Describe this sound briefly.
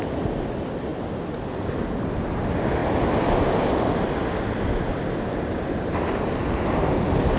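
Shallow surf washing up a beach.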